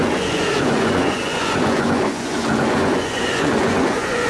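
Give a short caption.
ICE high-speed train passing at speed.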